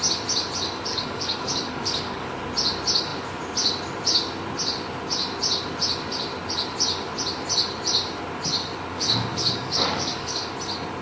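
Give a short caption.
House sparrow chirping.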